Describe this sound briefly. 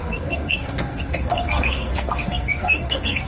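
A flock of young chickens peeping steadily with many short, high calls as they feed, over sharp taps that fit their beaks pecking at feed and the dish.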